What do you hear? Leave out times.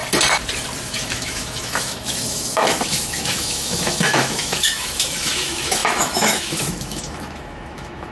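Kitchen tap running into a stainless steel sink while dishes are washed by hand, with repeated clinks and knocks of a ceramic bowl, plastic containers and a glass.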